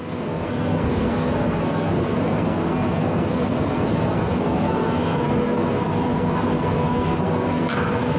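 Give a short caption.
A steady rumbling noise with a low hum through it, holding level throughout, with a couple of faint clicks.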